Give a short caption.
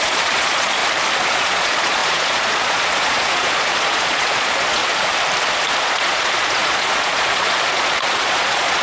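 Fast-flowing, muddy creek rushing over riffles: a steady, even rush of water.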